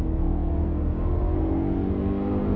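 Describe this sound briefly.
BMW M3 E92's 4.0-litre V8 heard from inside the cabin under hard acceleration.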